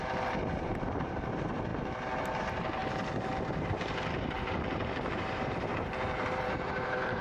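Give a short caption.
A US Coast Guard MH-65 Dolphin helicopter hovering and manoeuvring, its twin turbines giving a steady whine over the rotor noise.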